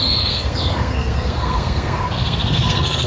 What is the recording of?
Soundscapes > Nature
Birds (and dogs)
Date and Time: 29th april, 2025 at 7:51 pm Location: Moreira do Lima, Ponte de Lima Sound type: Soundmark – natural sound in the countryside Type of microphone used: Iphone 14 omnidirectional internal microphone (Dicafone was the application used) Distance from sound sources: Radius 50 meters